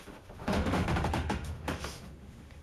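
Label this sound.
camera handling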